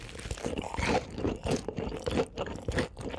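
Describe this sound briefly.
Close-miked biting and chewing of crispy battered fried chicken: dense, sharp crunching and crackling of the fried crust.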